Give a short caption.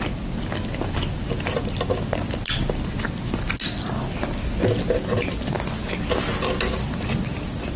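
Close-miked chewing of chicken nuggets dipped in ketchup.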